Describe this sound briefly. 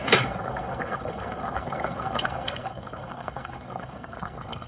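Liquid bubbling steadily in an enameled cast-iron Dutch oven.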